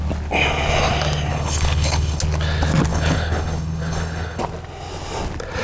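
Handling noise as an extension pole and a cardboard shield are picked up and fitted together: light rustling and clinks, with a couple of sharp clicks around the middle. A steady low hum runs underneath.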